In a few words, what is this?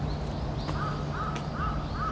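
crow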